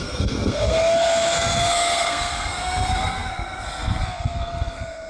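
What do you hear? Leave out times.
Easy Iskra model jet's 50 mm electric ducted fan whining steadily in flight.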